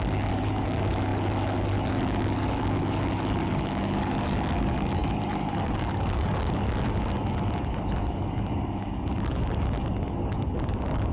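John Deere 8220 tractor's six-cylinder diesel running steadily under load as it pulls a subsoiler past close by, the sound easing off a little in the last few seconds as it moves away.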